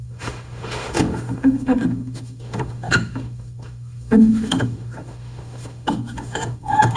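Hand tools working the hydraulic hose fitting on a BMW E32 self-leveling suspension accumulator: irregular metallic clicks, knocks and rattles, over a steady low hum.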